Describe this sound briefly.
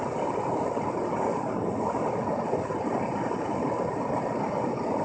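Gas blowtorch burning at full flame, a steady rushing noise as it fires into the opening of a small brick furnace.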